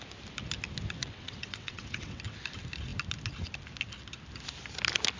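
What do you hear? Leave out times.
Crackly rustling and light pattering as hot chocolate mix is tipped from its packet into a mug.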